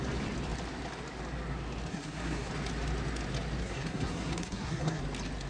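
Car driving, its engine and road rumble heard from inside the cabin, steady and low, with scattered light clicks and rattles.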